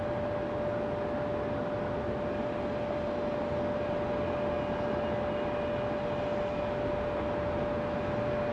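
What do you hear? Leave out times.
Jet aircraft taxiing in the distance: a steady hum with one constant mid-pitched whine.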